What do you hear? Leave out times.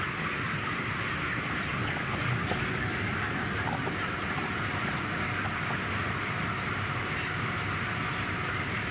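Steady din of a crowded broiler chicken flock, a dense mass of high cheeping and calling with no single bird standing out, over a faint steady hum.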